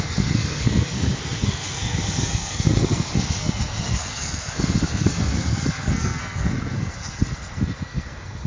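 Wind buffeting the microphone in uneven gusts, a low rumble over a steady hiss.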